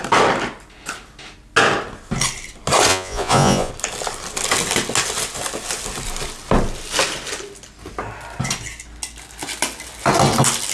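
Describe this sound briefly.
A 2020 Panini Prizm football hobby box being opened by hand: crinkling and tearing of the wrapping, with a run of separate knocks and taps as the packs are taken out and stacked on a table.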